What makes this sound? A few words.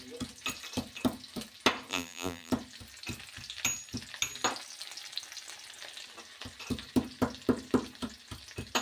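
frying pan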